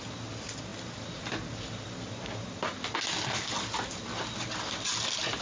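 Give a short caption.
Foil wrapper of a trading-card pack crinkling and tearing as it is opened by hand.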